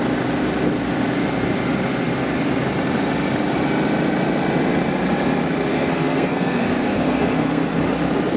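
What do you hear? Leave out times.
Motorcycle engine heard from its own rider's seat, mixed with rushing wind, as the bike pulls away and rides at town speed.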